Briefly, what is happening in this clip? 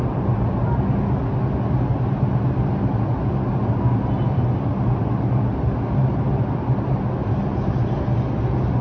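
New York City subway train on the 4 line slowing at the station.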